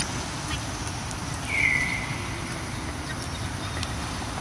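A single short, high-pitched animal call about two seconds in, over a faint steady outdoor background.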